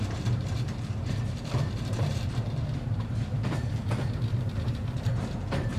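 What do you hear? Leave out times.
Miniature railway train running along the track, heard from on board a carriage: a steady low rumble with irregular clicks of the wheels over the rail joints.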